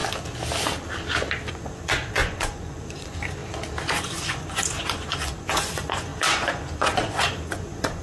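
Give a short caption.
Soft, irregular crinkling and clicking of plastic photocard binder sleeves as cards are handled and slid in and out of the pockets.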